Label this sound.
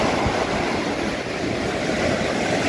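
ocean waves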